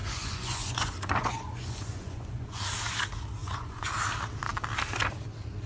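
Pages of a paperback picture book being turned by hand: a handful of papery rustles and swishes as the cover and endpapers are flipped open.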